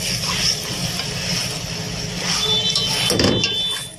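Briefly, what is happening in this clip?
Black slotted spatula stirring and scraping okra and minced meat around a metal pan, with clicks and scrapes over a steady hiss of frying.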